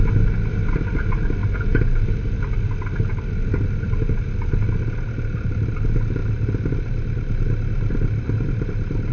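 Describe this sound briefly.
Vehicle driving on a sealed road: steady engine and road noise, mostly low rumble, starting abruptly at the outset.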